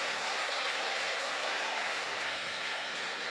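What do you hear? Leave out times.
Audience applauding.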